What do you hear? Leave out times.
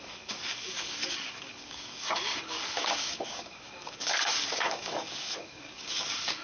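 Sheets of scrapbooking paper rustling and sliding against one another as they are lifted off a stack one by one, in several short, scattered bursts.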